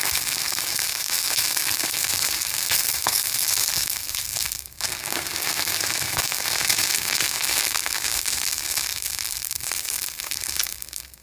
Sound effects > Objects / House appliances
Plastic bag crunched
Stereo recording of small plastic bag being crunched with hand
bag, crunch, plastic